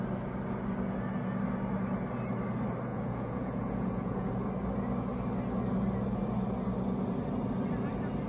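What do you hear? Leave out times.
Train cars rolling past on the track: a steady rolling rumble with a low hum, gradually growing louder.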